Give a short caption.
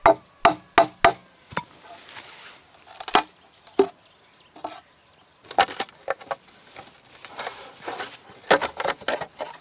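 Wooden club knocking on the back of a machete blade to drive it through a green bamboo pole and split it lengthwise.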